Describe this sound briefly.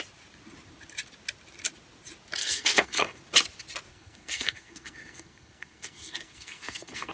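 Paper play-money notes being peeled apart and shuffled from a stack.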